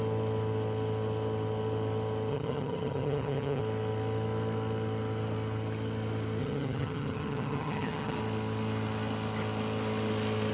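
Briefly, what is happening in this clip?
Small outboard motor pushing a Catalina 22 sailboat along at a steady speed, with an even, unchanging hum.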